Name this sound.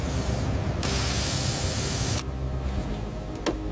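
welding torch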